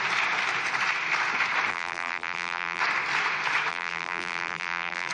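Applause from a group of deputies on the benches: steady, dense hand clapping that eases off slightly near the end.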